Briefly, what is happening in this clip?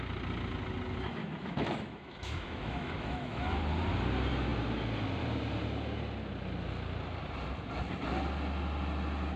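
Diesel engines of a Hino dump truck and a Hidromek motor grader working hard, their deep running note swelling and easing as the grader pushes the truck stuck in the mud.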